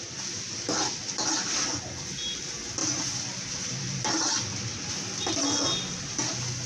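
Grated carrot and prawn stir-fry sizzling in a metal pot while a spatula stirs and scrapes through it, a scraping stroke every second or so over a steady sizzle.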